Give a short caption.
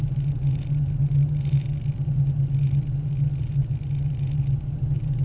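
Steady low rumble of a car driving over slushy pavement, heard from inside the cabin: engine and tyre noise.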